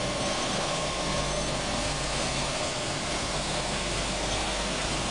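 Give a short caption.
Sunflower seed hulling machine running: a loud, steady mechanical noise with a constant hum.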